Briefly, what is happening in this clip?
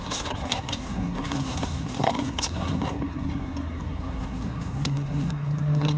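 Paper receipt and fast-food bags and wrappers being handled.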